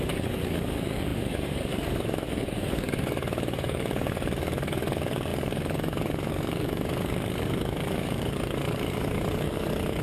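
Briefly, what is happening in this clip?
Go-kart engine running hard on track, its pitch rising and falling slowly as the kart accelerates and lifts for corners, over a steady rush of wind on the onboard microphone.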